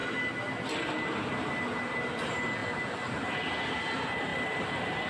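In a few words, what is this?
machinery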